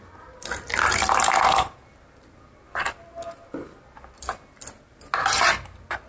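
Metal spoon stirring thick gram-flour batter in a bowl: a longer stretch of wet stirring about half a second in, then scattered short scrapes and clicks of the spoon against the bowl.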